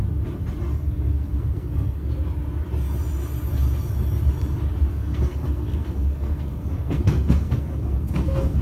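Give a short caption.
81-717.5 metro train running on open track, heard from the driver's cab: a steady low rumble with scattered rail-joint clicks.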